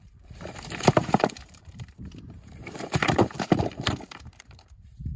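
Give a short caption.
Loose rocks being lifted and set down by hand, clacking and scraping against one another in several separate bouts.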